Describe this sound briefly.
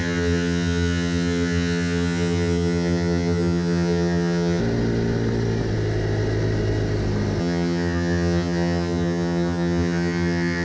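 Can-Am ATV's V-twin engine running under throttle while being ridden over rough ground.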